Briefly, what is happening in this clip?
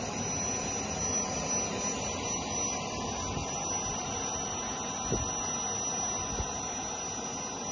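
Steady jet engine noise.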